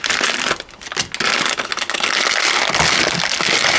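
Plastic wrapper of an instant-noodle packet crinkling as it is handled and emptied into a plastic container, with a short lull about half a second in.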